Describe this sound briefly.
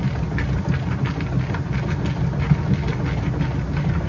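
Kenmore 80 Series top-loading washing machine agitating a small load in its wash water on the heavy duty cycle. Its drive gives a steady, continuous mechanical hum.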